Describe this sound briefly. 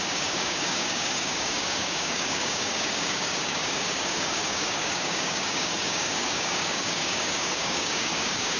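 Steady rush of a waterfall and white-water river rapids running over rocks.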